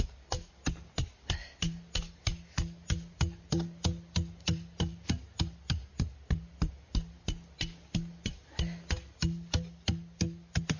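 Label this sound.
tool strikes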